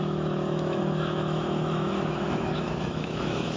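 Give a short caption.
Small motorcycle engines passing on the road.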